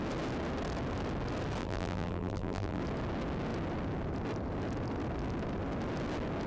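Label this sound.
wind noise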